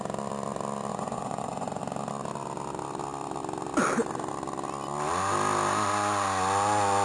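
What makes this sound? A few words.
pole saw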